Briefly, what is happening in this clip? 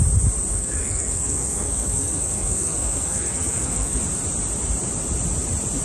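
Steady, high-pitched chorus of insects droning without a break.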